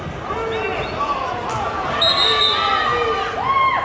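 Several voices shouting over one another in a large gym, the sound of coaches and spectators calling out during a wrestling bout, with a brief high squeak about two seconds in.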